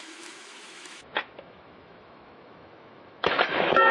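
Suppressed 9mm shots from a Colt AR-15 9mm carbine with a YHM Sidewinder suppressor: a lone sharp crack about one and a half seconds in, then a quick string of cracks near the end. The last crack sets off long bell-like ringing from a struck steel target, which keeps sounding and slowly fades.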